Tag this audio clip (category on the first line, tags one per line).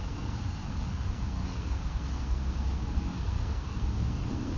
Soundscapes > Nature
nature
phenological-recording
raspberry-pi